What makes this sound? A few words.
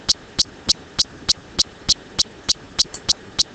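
clicking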